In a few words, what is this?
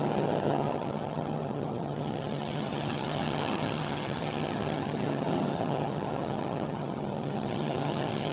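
ocean waves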